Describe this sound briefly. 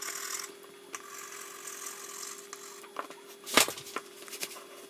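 Graphite pencil scratching across drawing paper in stretches of shading strokes, with a steady hum underneath.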